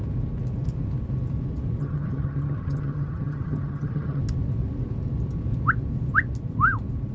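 A person whistling three short upward notes about five and a half to six and a half seconds in, the third rising and then falling, over a steady low rumble.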